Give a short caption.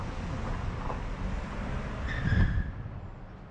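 Road traffic: motor vehicles running past with a steady low rumble.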